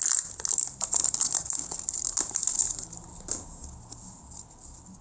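Crinkling and crackling of a trading-card pack wrapper being torn open by hand, a dense run of sharp crackles for about three seconds, a last click a little later, then the handling dies away.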